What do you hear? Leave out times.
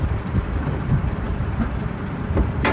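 Car hood latch being released.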